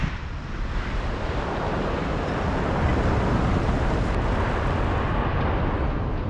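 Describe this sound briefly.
Continuous deep rumble of the concrete cooling towers collapsing after their implosion.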